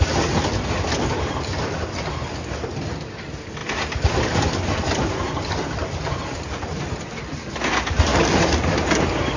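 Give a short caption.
Fully automatic plug crimping machine running.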